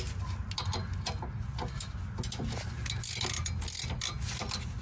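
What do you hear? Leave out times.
Hand tools working a stuck, rusty bolt on a Toyota Camry's rear suspension.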